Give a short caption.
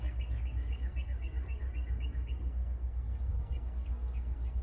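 Songbirds calling over a low steady rumble.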